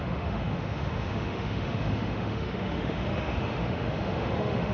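Heavy-lift helicopter's rotor and engines running, a steady noise that swells slightly near the end.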